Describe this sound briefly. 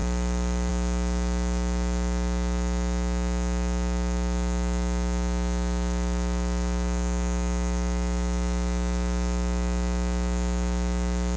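Steady electrical mains hum with a ladder of overtones and a faint hiss, unchanging throughout.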